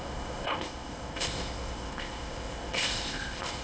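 Soldering iron melting solder onto the copper foil of a stained glass piece: faint hissing of the flux, with a short click about a second in.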